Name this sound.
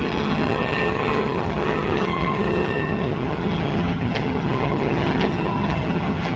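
freight train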